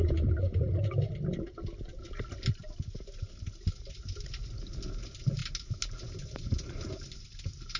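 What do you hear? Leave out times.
Underwater sound from a submerged action camera as a snorkeler dives down.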